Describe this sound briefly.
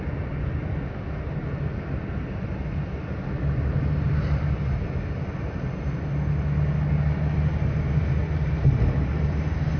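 Road noise inside a car driving on a wet highway.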